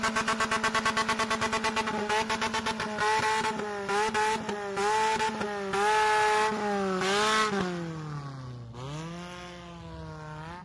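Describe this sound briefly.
Straight-piped Toyota VVT-i engine in a modified Daihatsu Charade hatchback, revved hard and held at a steady high pitch while stuttering rapidly on and off, as at the rev limiter.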